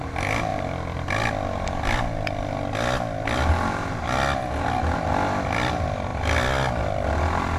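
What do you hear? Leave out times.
Single-cylinder off-road engines revving up and down. The loudest is the camera's own machine, with a Honda 250 dirt bike running just ahead, and there are occasional short knocks from the ride.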